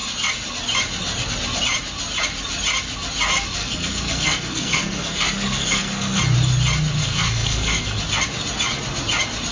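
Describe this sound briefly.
Coffee beans tumbling and rattling inside a hand-turned slatted metal drum roaster, a steady repeating rattle as the drum rotates.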